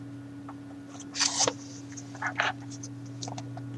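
A gloved hand squeezing and mixing minced beef, chicken and onion in a glass bowl: faint wet squishing, with two louder squelches about one and a half and two and a half seconds in, over a low steady hum.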